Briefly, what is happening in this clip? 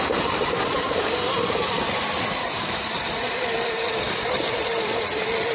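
Electric motor and gearbox of a WPL B24 GAZ 6x6 RC truck whining steadily as it drives over dirt, with its plastic chassis rattling.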